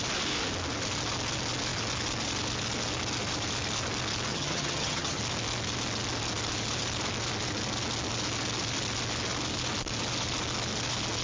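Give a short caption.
Big-tire no-prep drag race car engines running at the starting line.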